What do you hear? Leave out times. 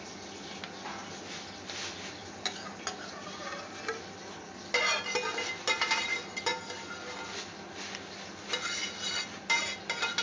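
A metal spoon scraping and clanking against a steel cooking pan as curry sauce is scraped out into a foil takeaway tray.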